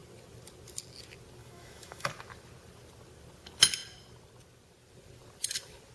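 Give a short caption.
Scattered metal clicks and knocks as the hex socket bolts of a sewing machine's thread trimmer stepper motor are undone with a hex key and the motor is lifted off its metal bracket.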